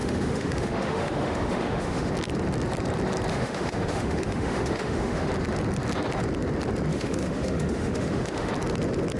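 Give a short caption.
Wind rushing over the microphone of a moving motorcycle, with the steady running of a 2007 Triumph Sprint ST 1050's three-cylinder engine under it and a faint steady tone holding throughout.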